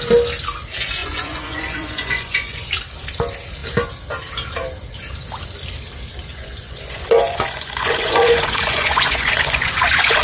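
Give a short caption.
Tap water pouring into an aluminium basin of spinach leaves, with splashing and dripping as the leaves are rinsed and lifted out by hand, and a few sharp knocks.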